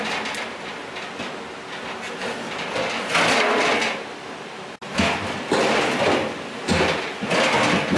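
Stainless steel drum of a large commercial washer being worked by hand into its outer tub during reassembly after a bearing replacement: metal scraping and knocking in several irregular bursts.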